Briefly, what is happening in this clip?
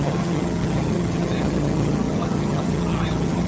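Lawn mower engine running steadily throughout, loud enough to drown out a man talking over it.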